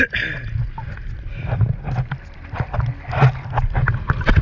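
Sea water sloshing and splashing around a diver at the surface, with many short splashy knocks over a low, uneven rumble.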